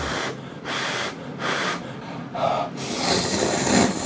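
A person slurping instant ramen noodles (Samyang ramyun) in about four short slurps, then one longer, louder slurp near the end.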